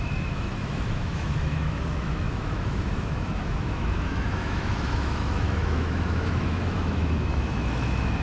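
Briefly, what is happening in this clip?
Street traffic at a busy city intersection: cars and scooters pulling away and passing, their engines rising in pitch as they accelerate.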